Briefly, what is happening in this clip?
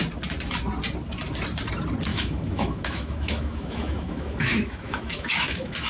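Claws clicking and scrabbling on a tile floor as a cat and a dog wrestle.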